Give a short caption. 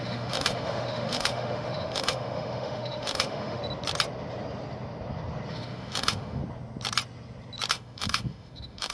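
Diesel multiple unit train running away into the distance, its low engine and wheel sound fading steadily.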